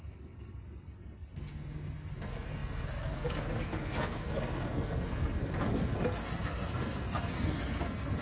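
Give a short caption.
Heavy diesel earthmoving machinery running hard with a deep engine drone.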